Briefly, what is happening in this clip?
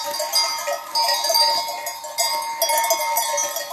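Bells on a grazing flock of sheep clanking without pause, several bells at different pitches ringing over one another.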